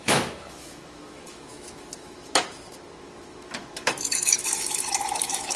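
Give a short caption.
A water cooler converted from a bottom-loading bottle to a plumbed, filtered supply dispenses water into a small glass.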